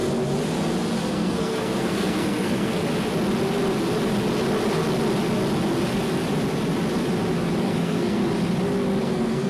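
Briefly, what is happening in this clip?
Sprintcar V8 engines running on the dirt track, their pitch wavering up and down with the throttle.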